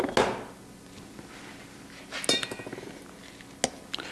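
Metal parts handled on a workbench: a sharp clink shortly in, a short ringing clatter about halfway, and another click near the end, as a metal seal driver is set onto the PTO's hub adapter with a new seal.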